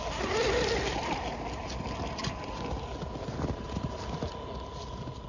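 Radio-controlled 4x4 crawler truck driving through deep snow: a steady high whine from its electric motor and gears, with the tyres crunching and churning the snow, loudest about half a second in, and irregular small knocks.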